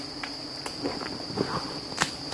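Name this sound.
insects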